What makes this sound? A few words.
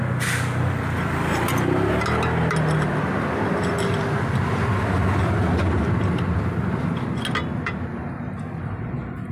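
vehicle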